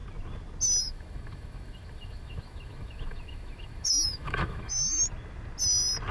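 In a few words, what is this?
bird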